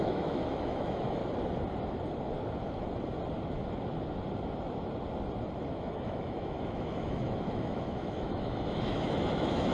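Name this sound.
ocean waves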